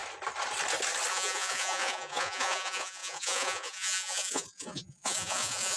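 Dishes being rinsed by hand in a basin of water: plates and cutlery clinking against each other and water splashing, the second and final rinse. There is a short break about four and a half seconds in.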